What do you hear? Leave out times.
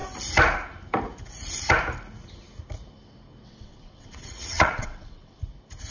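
Cleaver slicing a peeled potato into rounds on a wooden chopping board.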